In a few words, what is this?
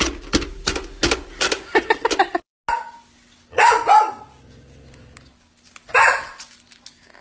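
dog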